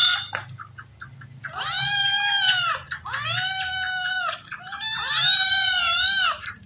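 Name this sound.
kitten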